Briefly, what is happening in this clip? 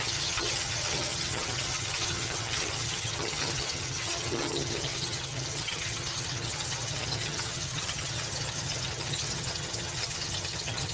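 Food frying in hot oil in a frying pan, sizzling steadily, with a few short scrapes of a spatula stirring.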